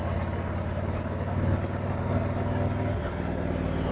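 Harley-Davidson Street Glide's V-twin engine running steadily at cruising speed, with wind rush over the bike. The engine note changes slightly about three seconds in.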